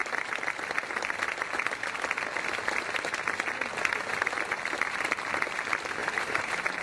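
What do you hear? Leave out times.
Steady applause, many hands clapping in a dense, even crackle that neither swells nor fades.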